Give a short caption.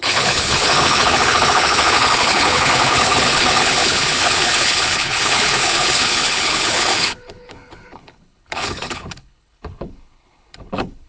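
Cordless drill with a hole saw cutting through the plastic overhead console bracket and headliner of a car's roof.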